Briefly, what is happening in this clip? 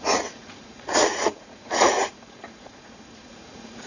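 A person slurping thin noodles from a bowl of gomtang broth.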